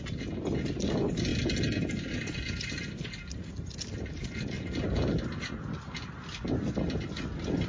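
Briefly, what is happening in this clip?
Wind buffeting the microphone of a phone in a bicycle handlebar mount during a ride, with rattles and knocks from the mount and bike jolting over bumps.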